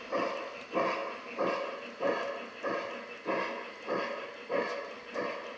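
Lionel Polar Express model steam locomotive's sound system chuffing at a steady rhythm, about one and a half chuffs a second, as the train runs.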